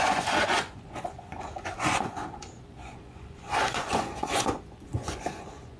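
Cardboard display box with a clear plastic window being turned over in the hands: card and plastic scrape and crinkle in a few short bursts, about half a second in, near the middle, and again around three and a half to four and a half seconds in.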